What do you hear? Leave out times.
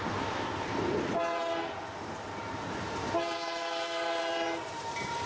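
A Canadian Pacific freight locomotive's air horn sounds four blasts, the third one short, over the growing rumble of the approaching train.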